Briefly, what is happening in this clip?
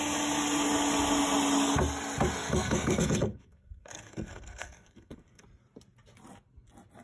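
Cordless drill-driver driving screws into pallet wood in two runs.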